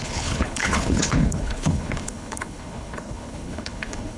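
Short hiss of steam from a steam iron at the start, then a few knocks and taps as the iron is set aside and a wooden tailor's clapper is put down on the pressed seam, followed by quiet while the clapper is held in place.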